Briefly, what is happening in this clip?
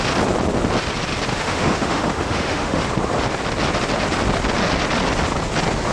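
Rushing wind buffeting the microphone of a bicycle descending a mountain road at high speed, a loud, steady roar that swells and dips slightly in gusts.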